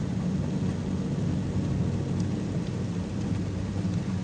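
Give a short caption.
Steady engine drone and tyre noise of a vehicle driving on a wet dirt road, heard from inside the cabin, with heavy rain hissing on the windshield and body.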